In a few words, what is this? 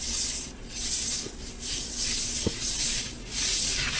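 footsteps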